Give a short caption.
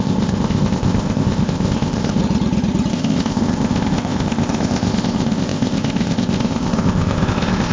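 2010 Victory 8-Ball Hammer's 100-cubic-inch V-twin idling steadily through an upgraded aftermarket exhaust that has a little volume to it.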